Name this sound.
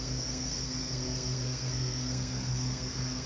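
airplane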